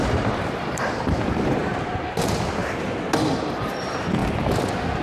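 Stunt scooters knocking and landing on plywood ramps: a string of sharp thuds and clacks, the loudest about three seconds in, over steady background noise.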